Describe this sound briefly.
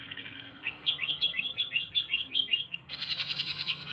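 A male wambi, a small Indonesian songbird, sings loudly in its cage.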